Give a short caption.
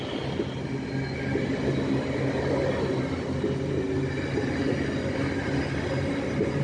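Passenger coaches of a Vitória-Minas Railway (EFVM) passenger train rolling past close by: a steady rumble of steel wheels on rail, with frequent short clacks from the wheels and bogies.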